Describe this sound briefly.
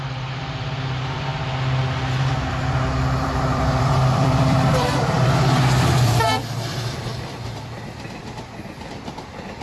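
A train passing at speed, its wheels clattering over the rails.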